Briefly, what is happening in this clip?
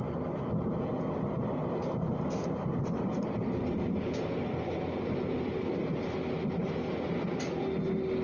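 Hyundai Rotem 142N low-floor tram running, heard from inside the passenger cabin: a steady rumble of wheels on rails with a few sharp clicks.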